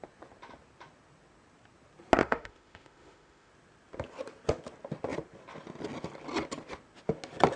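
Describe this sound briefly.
Cardboard figure box handled by hand on a wooden table.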